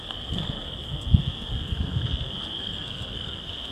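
A steady, high-pitched chorus of calling frogs. It runs evenly throughout, with some low rumbling in the first half.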